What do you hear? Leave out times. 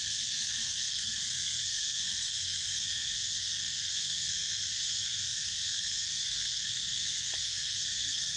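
Steady, high-pitched chorus of insects, unbroken and even in level, over a faint low rumble.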